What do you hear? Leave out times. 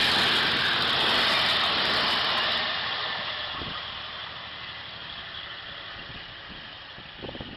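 A Taiwan Railways Chu-Kuang express, hauled by a diesel-electric locomotive, passing through a station without stopping. The engine grows louder as it approaches.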